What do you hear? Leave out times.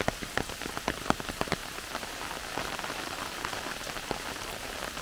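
Heavy rain falling on forest foliage: a steady hiss with frequent sharp, irregular drop strikes throughout.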